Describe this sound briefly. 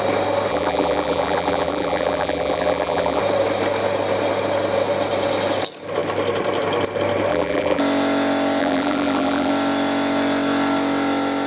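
Drill press running steadily, its bit cutting holes through an oiled AEB-L stainless steel knife blank.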